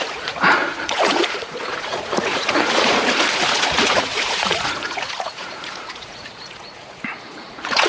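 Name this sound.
fish splashing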